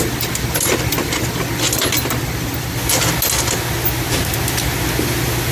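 Scattered metal clicks and light knocks as clutch actuators are handled and jiggled into place on a Ford DPS6 dual-clutch transmission case, with a cluster of sharp clicks about three seconds in, over a steady low hum.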